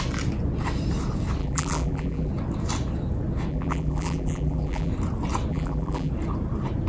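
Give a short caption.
Close-up mouth sounds of chewing a mouthful of lettuce ssam wrap with bulgogi: many irregular crisp crunches and wet clicks of the lettuce and meat, over a steady low hum.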